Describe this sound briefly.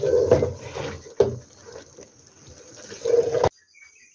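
A wooden spoon stirs shredded cabbage and potato cubes in an aluminium pot, scraping and clicking against the metal.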